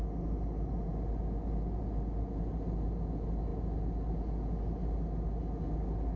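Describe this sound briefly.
Steady cabin noise of an airliner in cruise flight: a constant deep rumble of engine and airflow, strongest in the bass with little high-pitched content.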